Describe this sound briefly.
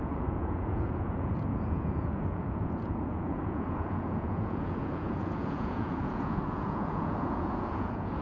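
Boeing 747-400 freighter's four turbofan engines at high thrust during its takeoff roll, a loud steady rumble.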